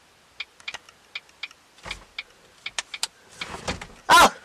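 Light clicks inside a parked car, about two or three a second, then two loud, short vocal cries near the end, the pitch rising and falling in each.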